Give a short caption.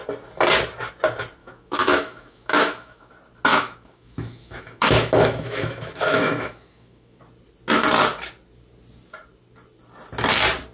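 Stitching being pulled and cut out of a Power Acoustik BAMF 15 subwoofer's cone and surround by hand and with a hobby knife: irregular sharp snaps, rasps and small tearing sounds, about a dozen.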